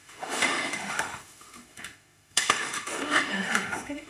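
A slotted metal spatula scrapes and stirs chicken pieces and ginger-garlic paste in an aluminium pot. It goes in two bouts, the second starting with a couple of sharp clinks against the pot. The chicken is being fried with the paste to cook off its smell.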